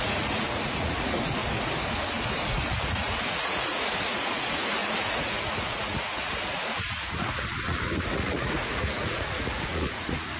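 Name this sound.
rain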